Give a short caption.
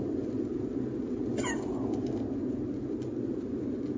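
A car driving along a paved road: steady engine and tyre noise.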